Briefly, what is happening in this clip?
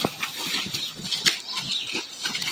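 A horse and a person walking over dirt and straw, with the plastic tarp draped over the horse's back crinkling as it moves: a quiet run of irregular soft steps and crackles.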